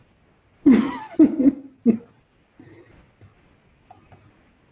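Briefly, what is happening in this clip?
A person coughing.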